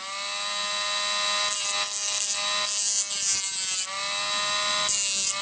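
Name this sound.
rotary tool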